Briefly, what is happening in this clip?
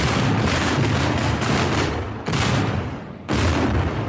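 Battle gunfire.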